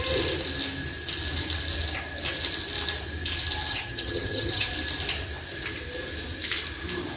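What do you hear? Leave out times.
Water running from a wall tap and splashing into a tiled washing trough as a man washes his hands, face and forearms under the stream.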